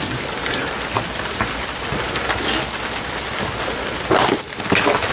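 Steady hiss with faint scattered ticks, then a sharp knock about four seconds in and a lighter click a moment later.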